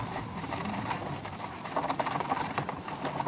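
Plastic air-conditioner indoor-unit casing being scrubbed and handled by hand: irregular rubbing and light knocks over a steady low background noise.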